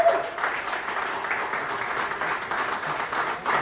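Audience applauding with many overlapping claps, and a short whoop right at the start.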